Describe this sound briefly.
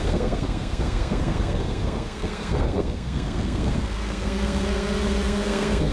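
3DR Solo quadcopter's electric motors and propellers whirring, heard from the camera on board.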